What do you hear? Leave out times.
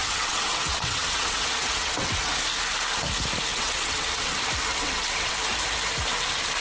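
Chicken pieces, onions and vegetables sizzling in a nonstick pan, with short knocks and scrapes now and then as a wooden spatula stirs them against the pan.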